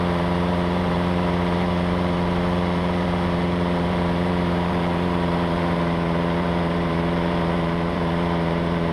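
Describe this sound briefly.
Paramotor engine and propeller running steadily in flight, holding one even pitch.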